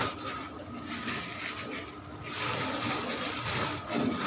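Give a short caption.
Clear plastic bag rustling and crinkling as it is handled and packed.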